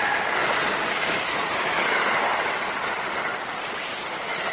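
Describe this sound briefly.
Amtrak Northeast Regional train hauled by an HHP-8 electric locomotive passing at track speed.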